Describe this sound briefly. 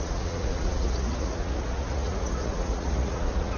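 Steady low roar of ocean surf breaking along the beach, mixed with wind noise on the microphone.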